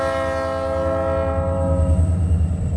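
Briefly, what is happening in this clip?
Diesel freight locomotive's air horn sounding the grade-crossing signal: two long blasts, a short one and a long one, over the steady rumble of the locomotive's engine.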